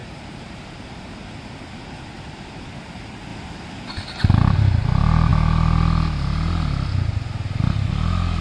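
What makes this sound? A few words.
motorcycle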